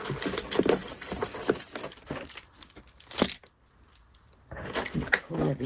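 Rummaging in a cardboard shipping box: packaging rustling and crinkling with small clicks and knocks as a boxed product is pulled out. There is one sharp knock about three seconds in.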